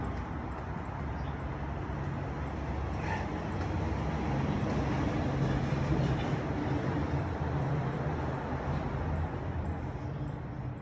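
Low engine rumble of a large vehicle passing nearby, growing louder to about the middle and then fading.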